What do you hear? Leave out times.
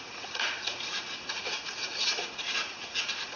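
Light clicks and rubbing from hands working a business card into the gap between a small engine's ignition coil and its flywheel, using the card as a gauge to set the coil's air gap.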